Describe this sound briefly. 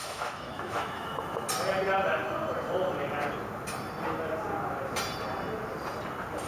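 Metal longsword blades clashing in a sparring exchange: sharp metallic strikes come singly and in quick clusters, over a steady background hum and some faint voices.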